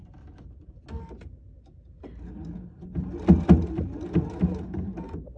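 Husqvarna Viking sewing machine running for about three seconds, stitching binding fed through a binder attachment onto the edge of a dress, with two louder knocks partway through.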